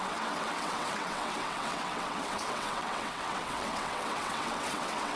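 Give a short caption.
Steady rain falling, an even dense hiss, with a faint steady low hum underneath.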